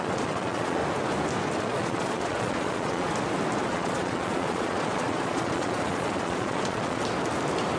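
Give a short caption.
Steady rain falling, an even hiss with scattered sharp ticks of individual drops striking a surface.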